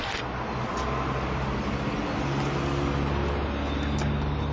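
A motor vehicle engine running with a steady low hum, after two sharp clicks right at the start.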